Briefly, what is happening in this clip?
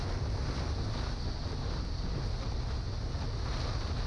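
Bass boat running at speed over choppy water: heavy wind buffeting on the microphone over the rush of the hull through the waves and the outboard motor.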